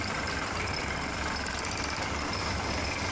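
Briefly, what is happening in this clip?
Workshop machinery running steadily, with spinning wheels and a wire-winding spool.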